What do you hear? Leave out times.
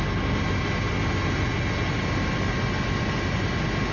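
Steady cabin drone of a Coast Guard turbine aircraft heard from inside, a loud even rumble with several constant high-pitched whines on top.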